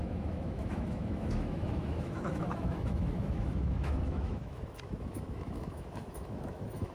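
Low, steady rumble of a moving vehicle that drops in level about two thirds of the way through, with a few light clicks.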